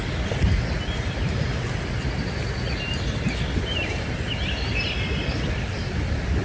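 Outdoor ambience: a steady low wind rumble on the microphone, a single soft knock near the start, and a few faint high bird chirps in the middle.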